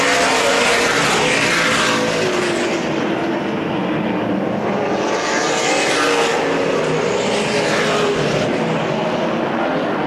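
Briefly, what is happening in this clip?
A pack of late model stock cars racing on a short oval, their V8 engines rising and falling in pitch as they run through the turns. The sound swells several times as the field passes close by.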